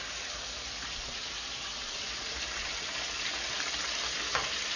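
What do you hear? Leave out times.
Seasoned fish roe frying in hot oil in a frying pan: a steady sizzle that grows slightly louder.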